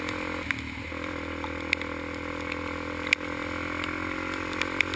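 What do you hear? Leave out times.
Sport quad's engine running under load on a trail ride, revving up and falling back again and again as the throttle and gears change. There is a constant rush of riding noise and occasional short knocks from bumps, heard from a helmet-mounted camera.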